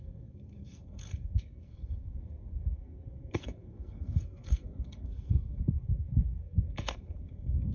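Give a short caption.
A string of sharp clicks and knocks as BBs from a Daisy Red Ryder spring-powered BB gun strike around a shotgun shell standing on a log.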